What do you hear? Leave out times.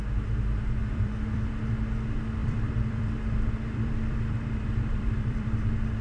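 A 4x4's engine running steadily under load as it climbs a rough dirt track, with a deep rumble from the vehicle over the ruts.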